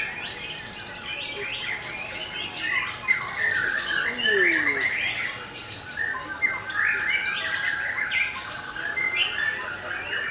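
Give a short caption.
Several caged white-rumped shamas (murai batu) singing at once: a dense, unbroken tangle of overlapping whistles, chirps and rapid rattling phrases.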